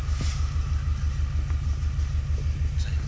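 Subaru Forester's engine idling, heard inside the cabin as a steady, evenly pulsing low rumble.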